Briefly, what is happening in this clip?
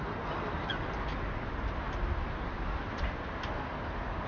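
Steady city street ambience with a few short bird calls over it.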